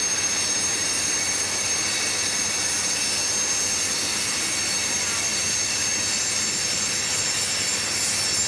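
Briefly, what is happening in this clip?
Union Pacific double-stack container train rolling past, its steel wheels squealing in several high steady tones over the continuous noise of the cars on the rails.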